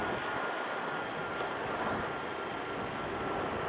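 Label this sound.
electric skateboard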